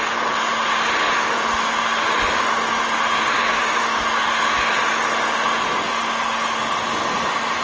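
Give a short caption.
Corded Makita heat gun blowing hot air steadily, a rushing airflow over a constant motor hum. It is heating the aluminium crankcase's bearing pocket to about 250–300 °F so the crank bearing can be removed.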